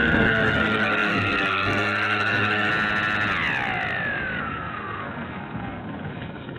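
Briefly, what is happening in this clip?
An RC model plane's motor and propeller heard from on board, the pitch rising and falling with the throttle.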